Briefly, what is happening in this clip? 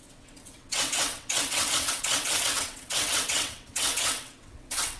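Typewriter keys clacking in quick runs of strokes, with short pauses between the runs.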